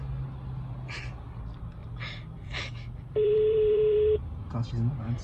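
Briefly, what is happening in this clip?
Phone call ringback tone from a smartphone on speaker.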